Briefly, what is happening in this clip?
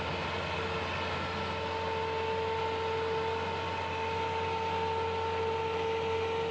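Massey Ferguson 375 tractor's four-cylinder diesel engine running steadily under heavy load as it tows a loaded sugarcane trolley, a deep drone with a steady high whine over it.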